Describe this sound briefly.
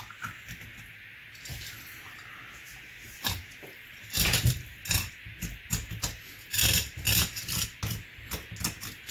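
Kitchen knife scraping and tapping irregularly against a gutted largescale blackfish on a wooden cutting board: a quick run of sharp clicks and scrapes.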